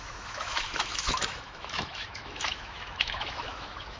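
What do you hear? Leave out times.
Footsteps crunching over creek-bank stones and dry brush, with irregular clicks and snaps, over the steady trickle of a shallow creek.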